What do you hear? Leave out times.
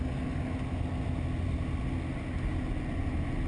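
Jump plane's engine and propeller running steadily with wind rushing through the open door.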